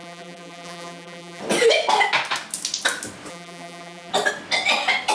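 A boy coughing and gagging in two bouts, one about one and a half seconds in and another near the end, his reaction to swallowing very strong, bitter tea.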